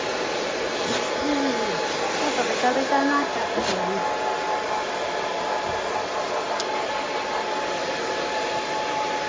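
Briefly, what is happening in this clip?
Handheld hair dryer blowing steadily as it dries a dog's coat.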